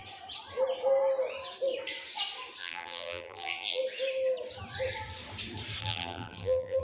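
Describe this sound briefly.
House sparrows chirping over and over in quick, bright notes.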